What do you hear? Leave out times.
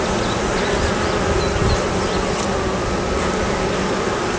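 Honey bees buzzing steadily around an open hive and a frame of bees held up out of it.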